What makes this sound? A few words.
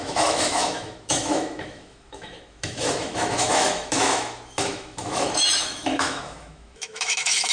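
metal file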